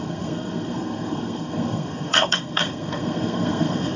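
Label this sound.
monkey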